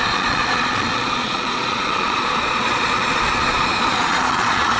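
Heat gun running, blowing hot air to shrink heat-shrink tubing onto a coil spring assembly: a steady blowing rush with a faint low hum under it, growing slightly louder near the end.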